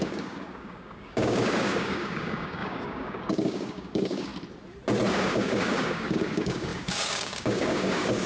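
Rubro Event Immortal Gold firework bursting overhead: about six sharp bangs one to two seconds apart, each trailing off in a fading wash.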